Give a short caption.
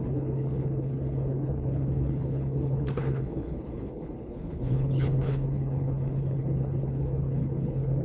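British Rail Class 158 Sprinter diesel multiple unit heard from inside the carriage at speed: a steady diesel engine drone over rumbling running noise.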